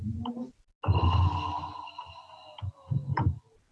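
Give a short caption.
A woman breathing audibly at rest.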